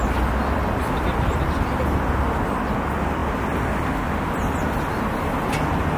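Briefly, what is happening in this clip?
Steady drone of distant road traffic, a low, even city rumble with no single vehicle standing out.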